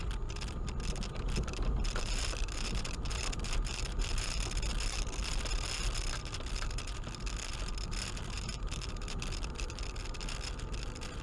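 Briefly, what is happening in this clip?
Suzuki Grand Vitara 4WD driving along a rough gravel track, heard from inside the cabin.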